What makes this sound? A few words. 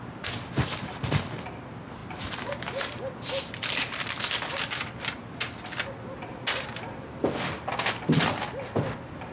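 paper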